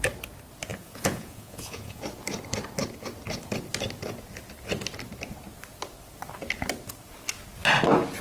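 Small clicks and scrapes of plastic and metal airsoft rifle parts being handled and fitted together by hand, with louder scraping and a few sharp clicks near the end.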